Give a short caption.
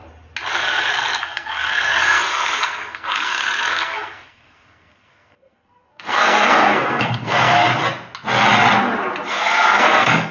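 Toy remote-control car's small electric drive motor and gears whirring as it is driven across a wooden tabletop.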